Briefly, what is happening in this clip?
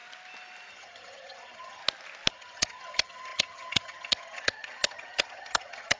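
Crowd applauding.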